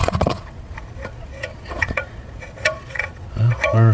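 Light, irregular metallic clicks and taps as a turbo oil drain tube with new O-rings is wiggled into its seat on a 6.0 Powerstroke diesel engine, with a brief low hum near the end.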